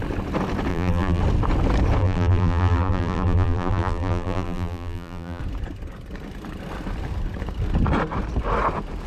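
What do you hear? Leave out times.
Wind rumbling on the microphone, with tyre and rattle noise from a mountain bike riding downhill over rough trail.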